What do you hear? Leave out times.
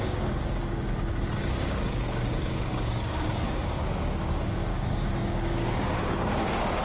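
Motorcycle engine running steadily while riding a dirt track.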